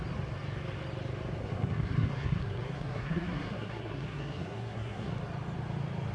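Motorcycles passing close by, their engines running with a steady hum that swells around two seconds in and then eases.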